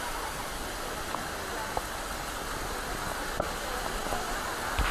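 Steady rushing of a waterfall pouring into a pool, with faint voices of people in the background. A single sharp click about three and a half seconds in, and a few more knocks near the end.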